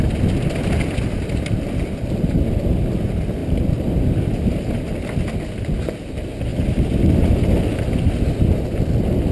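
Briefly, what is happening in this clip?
Wind buffeting a helmet-mounted camera's microphone, mixed with the rumble of mountain bike tyres on a dirt trail during a fast downhill run.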